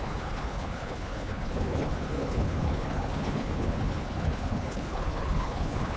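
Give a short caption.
Steady rain falling.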